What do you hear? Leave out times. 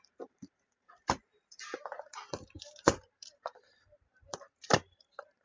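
Packing tape on a cardboard box being slit with a cutter and the box flaps pulled open: scattered sharp clicks and scrapes.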